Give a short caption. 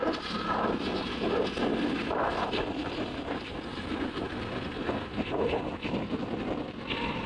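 Motorcycle engine running as the bike rides along a paved road, with road noise.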